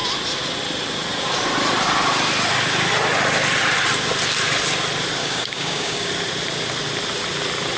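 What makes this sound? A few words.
engine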